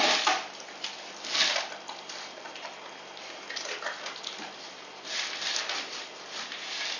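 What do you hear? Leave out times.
A tube toy knocking, rolling and clattering on the floor as a German Shepherd noses and paws at it, in irregular bouts of knocks and scrapes with short pauses between.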